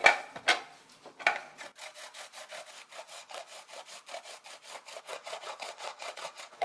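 Cucumber being grated on the coarse side of a metal grater: a few louder strokes at first, then quick, even rasping strokes, about eight or nine a second.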